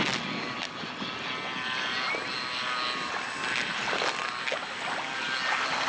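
Electric motor and propeller of a radio-controlled Carbon-Z Cub floatplane whining steadily as it taxis on the water, with wind buffeting the microphone.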